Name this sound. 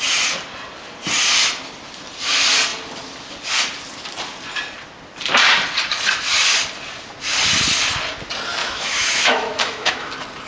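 boiler tube brush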